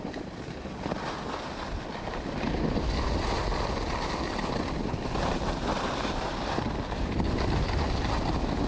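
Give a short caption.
Skis sliding and turning over packed, groomed snow on a downhill run, with wind buffeting the microphone.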